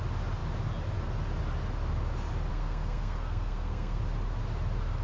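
Steady low rumble with an even rushing hiss over it, from the river rapids ride's moving water and machinery around the raft.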